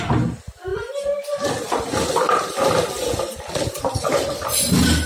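A toddler's wordless vocalizing over the clatter of a small plastic ride-on toy rolling and bumping on a tiled floor, with a sharp knock at the very start as the toy hits a wooden door and another clack about two seconds in.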